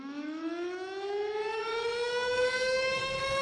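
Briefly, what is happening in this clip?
A siren winding up from silence: one tone with many overtones rising smoothly from low to high pitch, the rise slowing as it goes, and growing steadily louder.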